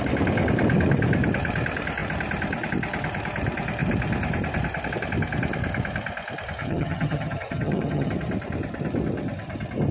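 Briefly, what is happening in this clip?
Mahindra Yuvraj mini tractor's single-cylinder diesel engine running steadily under load while pulling a mouldboard plough through the soil.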